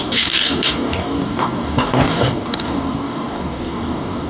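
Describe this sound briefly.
Circuit-board desoldering work with a soldering gun: scattered small clicks, taps and clinks as the board, parts and tools are handled.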